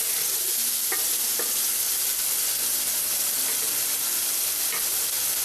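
Onion, spice and tomato masala sizzling in a pan as a wooden spatula stirs it, with a few light knocks and scrapes of the spatula against the pan.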